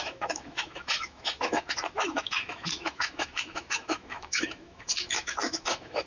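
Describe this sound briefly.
Close-miked chewing of rice and fish curry: many quick wet mouth clicks and smacks.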